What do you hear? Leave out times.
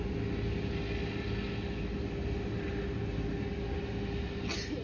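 Loud, steady engine rumble with wind and water noise.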